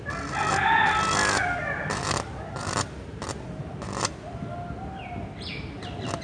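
A rooster crows once, about half a second in, for roughly a second, amid several short, sharp crackles.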